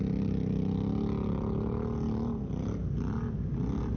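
ATV engine running steadily, then revved a few times from about two seconds in, its pitch dipping and rising.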